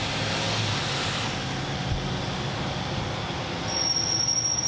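Steady rushing noise over a low hum, with no speech.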